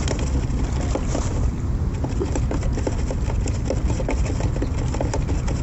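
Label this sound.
clicks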